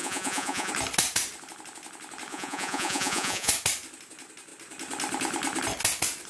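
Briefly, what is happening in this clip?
Homemade air-cooled inverted hit-and-miss engine running.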